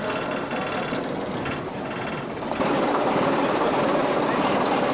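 Recovery truck's diesel engine running with a rhythmic mechanical clatter. It gets louder and fuller about two and a half seconds in.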